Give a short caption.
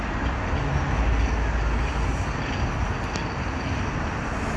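Steady rumble of road traffic and a heritage double-deck tram running away along the promenade tracks, with no distinct knocks or horn.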